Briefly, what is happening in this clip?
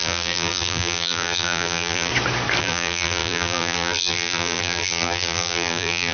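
A man whispering a prayer under his breath, faint, with soft hissing sibilants and a few small clicks over a steady low hum.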